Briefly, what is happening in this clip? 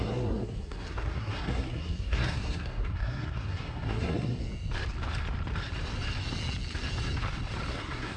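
Mountain bike descending a dirt forest trail, recorded on a GoPro: steady wind rumble on the microphone over tyre noise on the dirt, with scattered knocks and rattles of the bike over bumps.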